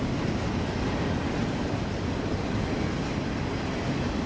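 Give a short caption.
Intermodal freight train's container-laden well cars rolling past: a steady rumble of steel wheels on rail, with an occasional click as wheels cross rail joints.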